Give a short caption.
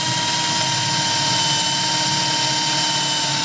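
Cordless drill boring a hole through the fibreglass deck of a boat into the wood reinforcement beneath. After a couple of short trigger blips.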